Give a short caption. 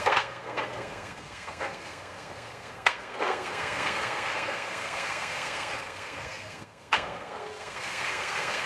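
Komatsu hydraulic excavator demolishing a brick building: its diesel engine runs under surges of crunching, clattering brick and debris.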